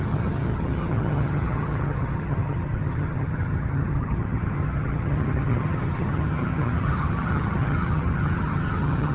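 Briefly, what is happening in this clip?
Road traffic going by: a steady low rumble of passing vehicles that swells and fades.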